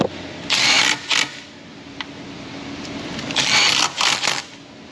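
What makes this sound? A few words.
ratchet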